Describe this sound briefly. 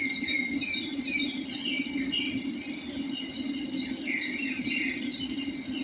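Several birds singing at dawn: rapid series of high, quickly falling notes, repeated in clusters throughout, over a steady low hum.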